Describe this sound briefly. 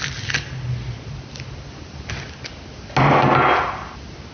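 Slime being peeled off a ceramic dish by hand, with small sticky crackles and clicks.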